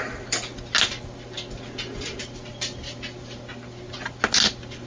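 Light clicks and taps of small plastic and wooden blocking pieces being set down and handled on a plastic holster mold, with a sharp click about a second in and a louder double click near the end.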